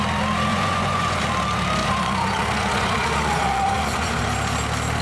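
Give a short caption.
Sonalika tractor's diesel engine running steadily as it pulls a rotavator through a field.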